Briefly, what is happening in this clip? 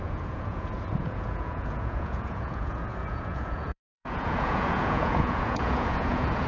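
Steady city road traffic.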